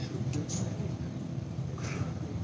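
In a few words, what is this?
chirps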